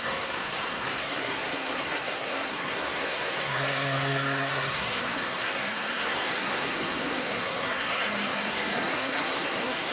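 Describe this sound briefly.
Perun MDS-170 electric multi-rip circular saw machine (two 45 kW motors) running with a steady hum.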